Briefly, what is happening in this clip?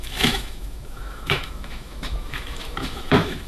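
Knife cutting and filleting a panfish on a wooden cutting board: a run of short, irregular cutting strokes, scrapes and taps of the blade on the board.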